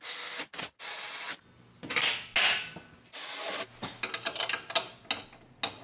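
Hand ratchet clicking in short bursts as a skid-plate bolt is run down. Two sharp metal knocks come about two seconds in.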